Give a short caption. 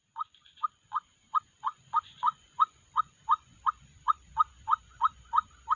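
White-breasted waterhen calling.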